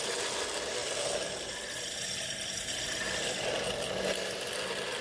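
Electric RC drift car running on rough asphalt: its motor and hard plastic wheels make a steady rattling, scrubbing noise, loudest just as it passes close at the start.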